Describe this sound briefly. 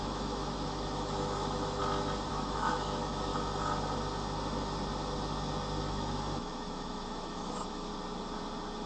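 Bench grinder running while a steel block-plane blade is held against the stone wheel, grinding away its chipped, jagged cutting edge.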